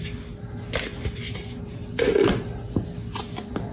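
A few light plastic clicks and knocks as a lid is fitted onto a blender jar, the loudest about two seconds in, over a faint steady hum. The blender motor is not running.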